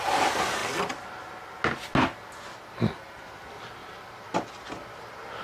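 Wooden box and jig pieces being handled on a workbench. A scraping slide comes first, then a few sharp wooden knocks; the loudest two come close together about two seconds in.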